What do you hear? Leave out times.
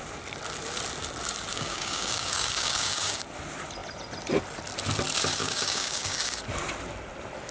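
Skin being pulled and torn away from the flesh of a large whole fish.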